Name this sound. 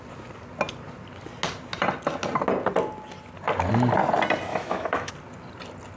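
noodle slurping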